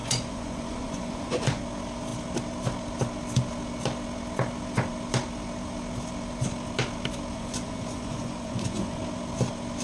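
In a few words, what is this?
knife chopping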